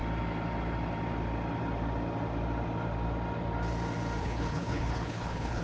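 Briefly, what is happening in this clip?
A Massey Ferguson 385 tractor's four-cylinder diesel engine runs steadily under load, driving a wheat thresher through the PTO. The thresher's drum and fan add a steady whirring hum over the engine, and the sound shifts abruptly a few times.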